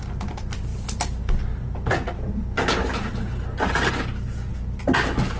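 Trading cards being handled and flicked through: irregular light clicks and short slides of card stock against card stock.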